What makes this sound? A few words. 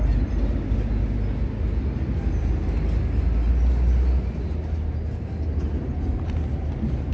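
bus engine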